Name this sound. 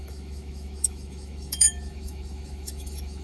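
chopsticks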